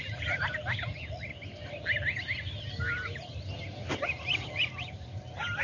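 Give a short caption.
A flock of domestic geese and ducks calling softly while foraging: many short, overlapping calls and chatter.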